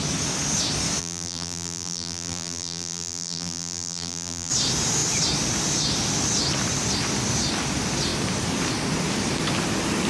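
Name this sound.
footsteps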